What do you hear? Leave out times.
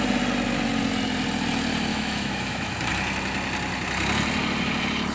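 Massey Ferguson 241 DI tractor's three-cylinder diesel engine under load, its note rising and easing off several times as the tractor, stuck in deep mud, strains to drive out.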